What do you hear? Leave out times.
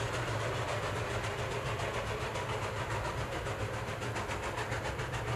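Steam locomotive working, its exhaust beats and steam hiss heard as a steady, continuous noise.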